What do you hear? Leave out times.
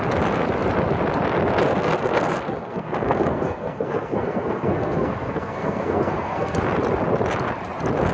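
Wind buffeting the microphone: a loud, rough rushing noise that swells and dips briefly a few times.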